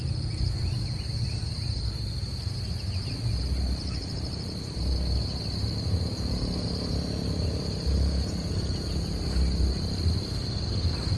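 A steady, high-pitched chorus of insects drones without a break, over a low, uneven rumble.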